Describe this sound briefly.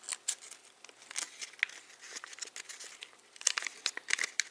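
Folded paper of an origami model crinkling and crackling under the fingers as it is pinched and shaped, in irregular bursts of small crackles with denser stretches now and then.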